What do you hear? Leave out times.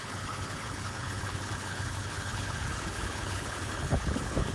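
Toyota 3.4-litre V6 engine of a 2000 4Runner idling steadily, heard from over the open engine bay.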